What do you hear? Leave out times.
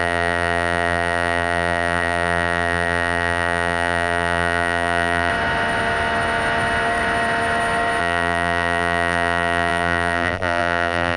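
Porsche 911 GT3 R's 4.0-litre flat-six, heard from inside the cockpit, held at high revs flat out.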